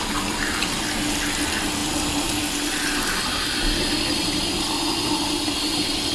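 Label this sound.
water tap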